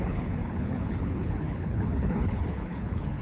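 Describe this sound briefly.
City street ambience: a steady rumble of traffic with scattered voices of people nearby.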